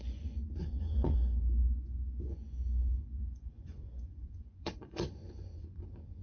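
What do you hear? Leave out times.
Metal tool handling: a socket and extension from a socket wrench are fitted onto a threaded insert. There are a few sharp clicks.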